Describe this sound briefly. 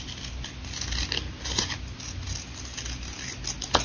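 Scissors cutting a sheet of sticker paper by hand: faint, scattered snips with light paper rustling.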